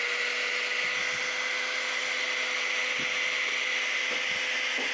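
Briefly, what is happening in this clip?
Electric heat gun blowing hot air.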